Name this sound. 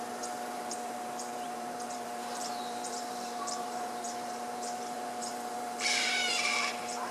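hawk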